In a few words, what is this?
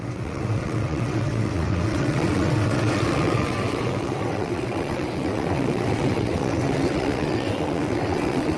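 train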